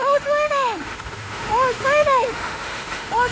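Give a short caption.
Young voices calling out in long rising-and-falling shouts, several times, over a steady hiss of skis and a snowboard sliding on packed snow.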